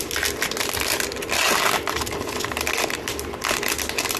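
Foil wrapper of a Pokémon Sun & Moon booster pack crinkling and tearing as it is ripped open by hand, a run of sharp crackles that is loudest about one and a half seconds in.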